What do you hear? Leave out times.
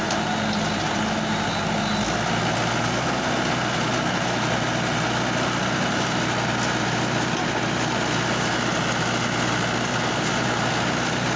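Mahindra 475 tractor's four-cylinder diesel engine running steadily while it powers a rear-mounted backhoe digging soil.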